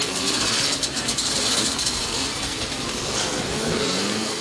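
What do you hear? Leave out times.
Several small two-stroke moped engines revving and pulling away, their pitches rising and falling over one another.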